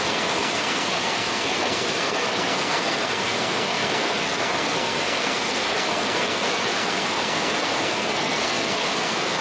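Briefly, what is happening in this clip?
Waterfall rushing: a steady, unbroken wash of falling water with no pauses or changes.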